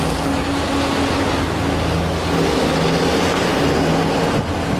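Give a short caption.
Car engine and road noise heard from inside a car driving slowly through traffic, the engine note shifting as it changes speed.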